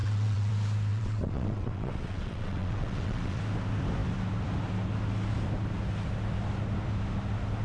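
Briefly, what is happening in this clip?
Small boat's engine running steadily at speed as the boat planes across the water, with a constant low hum, water rushing past the hull and wind buffeting the microphone.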